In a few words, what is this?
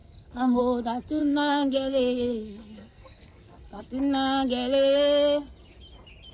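rooster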